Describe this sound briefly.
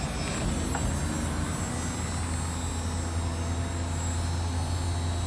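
Chevrolet Camaro convertible's power soft top opening.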